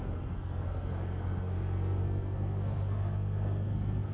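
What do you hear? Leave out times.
Honda Click 125i scooter's single-cylinder engine droning steadily under load on a steep climb with a passenger aboard, easing briefly a little after the two-thirds mark. Heavy wind noise buffets the microphone throughout.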